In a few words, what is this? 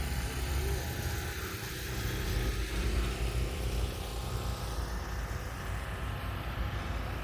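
car engine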